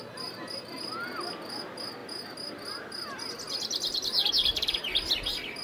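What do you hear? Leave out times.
Crickets chirping in a steady high trill.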